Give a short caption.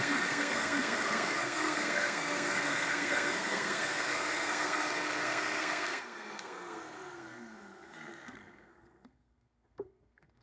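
Vitamix blender motor running at high speed, churning a thick batch of hummus.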